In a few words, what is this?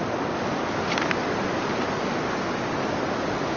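river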